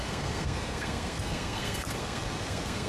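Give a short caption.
Outdoor ambience of wind with small birds calling in the background.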